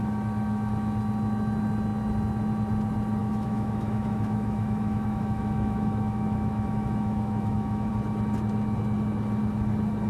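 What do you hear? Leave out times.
Sikorsky S-76 helicopter's twin turbine engines and rotors running, heard from inside the cockpit: a steady whine of several held tones over a low drone.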